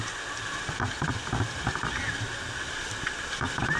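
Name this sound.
footsteps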